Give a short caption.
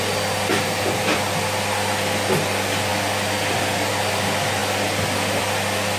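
Vacuum cleaner running steadily, with a constant whine as its nozzle and wand are pushed back and forth over a carpeted floor. A few light knocks are heard as the nozzle bumps around.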